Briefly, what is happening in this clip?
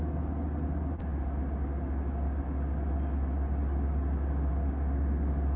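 Steady, deep drone of an Airbus A320 in flight, heard inside the passenger cabin: engine and airflow noise.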